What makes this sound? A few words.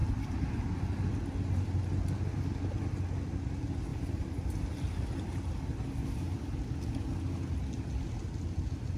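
motor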